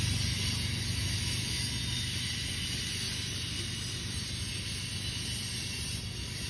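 Freight train of covered grain hopper cars rolling past: a steady low rumble and hiss of wheels on rail, slowly getting quieter.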